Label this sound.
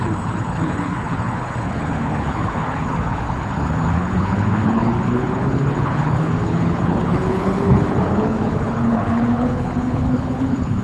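tiller engine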